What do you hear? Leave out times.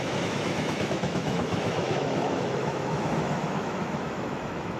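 Freight train passing close by.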